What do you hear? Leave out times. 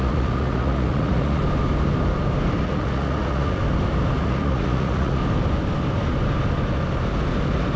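Kawasaki Z650's parallel-twin engine running on the road at a cruise, heard from the rider's seat over a steady rush of wind noise.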